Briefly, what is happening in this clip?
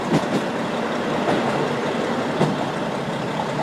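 KiHa 40 diesel railcar running on jointed track, heard through an open window: a steady rumble of wheels and engine.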